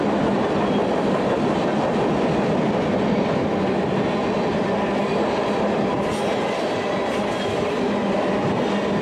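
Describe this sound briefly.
BNSF manifest freight train's tank cars and covered hoppers rolling past close by: a steady, loud rumble and clatter of steel wheels over the rail. Faint high wheel squeals come and go.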